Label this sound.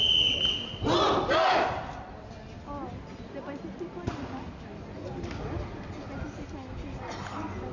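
whistle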